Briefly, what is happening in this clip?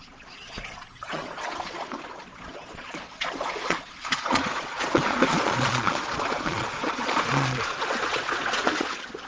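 Hooked sockeye salmon thrashing and splashing at the river surface as it is brought to a landing net.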